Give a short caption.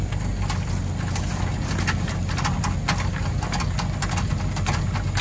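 Hand-cranked trailer tongue jack being wound down, its crank and gears giving many short irregular clicks over a steady low hum.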